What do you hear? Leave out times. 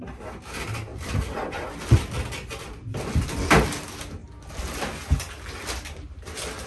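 Irregular rustling and scraping of packing tape and wrapping being pulled off a new printer, with scattered knocks and clicks.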